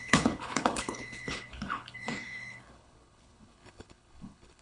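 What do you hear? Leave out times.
A metal spoon stirring and scraping thick hot process soap paste in a plastic container: a quick run of knocks and scrapes.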